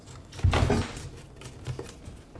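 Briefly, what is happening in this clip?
A plastic retainer clip being pressed onto a Onewheel GT's motor cable plug.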